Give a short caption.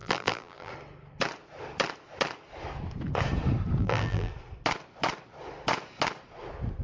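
A string of semi-automatic pistol shots fired during a USPSA stage run, mostly in quick pairs with short gaps between them, the shots cracking sharply and at close range.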